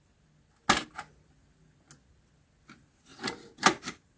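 Mechanical clicks of a Pyle PT-659DU cassette deck being operated: a sharp click about a second in as the stop/eject key is pressed, a few faint ticks, then a cluster of clicks and a short rub near the end as the cassette door is handled.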